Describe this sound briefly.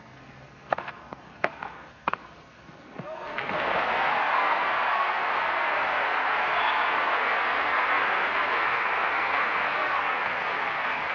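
Tennis rally on grass.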